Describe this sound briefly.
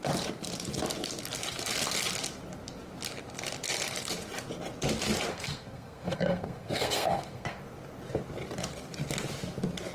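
Unboxing a shrink-wrapped cardboard kit box: the box is handled and knocked on the desk, and its plastic wrap is torn off and crinkled before the box flaps are opened.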